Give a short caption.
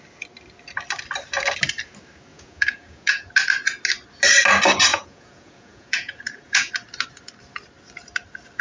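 Screwdrivers and plastic toy train wagon parts clicking, scraping and clattering on a tabletop as a wagon is taken apart.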